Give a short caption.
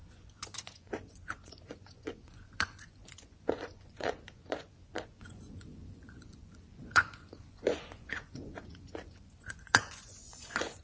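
Biting and chewing hard, crumbly chunks of chalk.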